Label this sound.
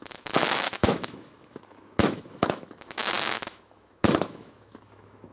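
firework cake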